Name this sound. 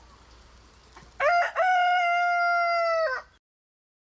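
rooster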